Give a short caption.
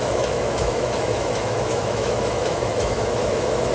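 Small gram-flour batter pakoras deep-frying in hot oil in a kadhai, a steady sizzle with faint crackles.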